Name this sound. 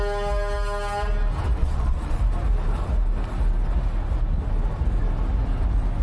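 vehicle horn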